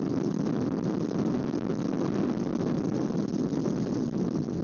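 Heavy rainstorm with wind: a steady, loud noise of rain and wind with no let-up.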